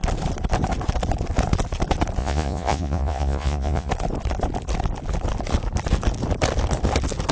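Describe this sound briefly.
Rubbing and knocking against a phone microphone duct-taped to a moving Rhodesian ridgeback's collar.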